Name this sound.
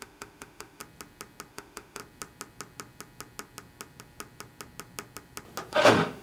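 finger tapping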